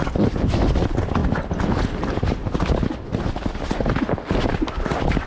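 Horse's hoofbeats on a stubble field, a fast, irregular run of thuds, with wind rumbling on the moving microphone.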